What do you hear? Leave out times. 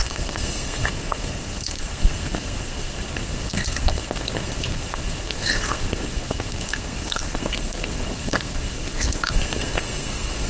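Close-miked wet mouth sounds of a hard lollipop being sucked and licked, picked up by a mini microphone at the lips: irregular sharp clicks and smacks as the candy moves against lips and teeth.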